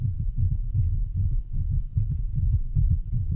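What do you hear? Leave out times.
A heartbeat thumping steadily.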